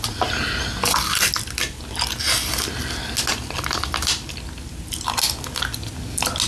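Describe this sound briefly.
A person chewing and biting food close to the microphone, with scattered crisp crunches and mouth clicks, over a steady low hum.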